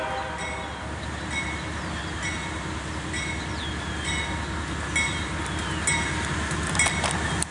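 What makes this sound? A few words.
freight train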